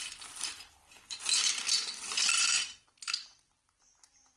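Fish-shaped crackers poured from a plastic bag into a stainless steel divided plate, clattering and clinking on the metal in a few uneven bursts. The pouring stops about three and a half seconds in.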